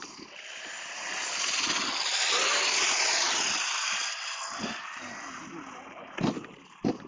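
Electric RC rally car with a 21-turn brushed motor, running on ice on home-made spiked tyres: the motor's whine and the hiss of the spikes on the ice swell as it passes close about two and a half seconds in, then fade. Near the end come three sharp knocks.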